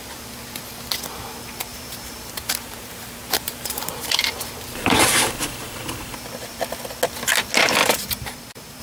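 Scissors cutting through chipboard: several short, separate snips through the middle of the stretch, with faint handling of the board between them.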